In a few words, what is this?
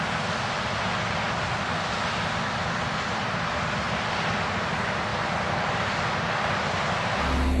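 combine harvester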